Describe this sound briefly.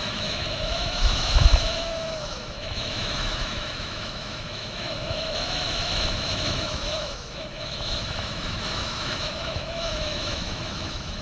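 Skis sliding and scraping over groomed snow at speed, with wind rushing over the camera's microphone.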